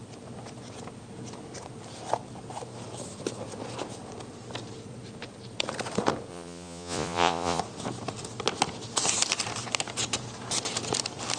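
Thin Bible pages being leafed through at a pulpit microphone: irregular rustling and crinkling with small paper clicks, busier in the second half.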